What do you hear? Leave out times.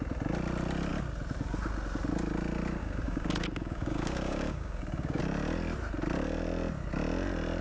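Dirt bike engine running under way on a rough dirt trail.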